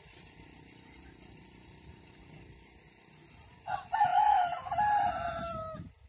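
A rooster crows once, starting about three and a half seconds in and lasting about two seconds, its pitch dropping at the end. Under it runs a low, steady rumble.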